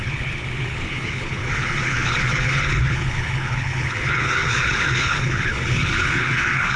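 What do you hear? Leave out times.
Wind rushing past a paraglider in flight, heard as steady wind noise on the microphone that swells and eases in gusts.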